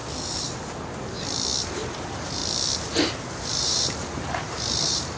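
Insects buzzing outdoors in a high, regular pulsing chorus, one buzz about every second, over a low background rumble, with one brief louder sound about halfway through.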